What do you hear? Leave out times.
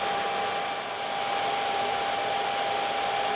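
Aircraft jet engine running steadily: a constant high whine over a broad rush.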